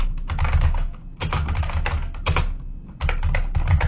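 Fast typing on a computer keyboard: several quick runs of key clicks separated by short pauses.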